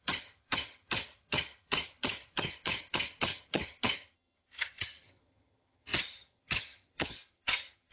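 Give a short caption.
Gas blowback airsoft guns firing, each shot a sharp gas crack with the clack of the cycling bolt or slide.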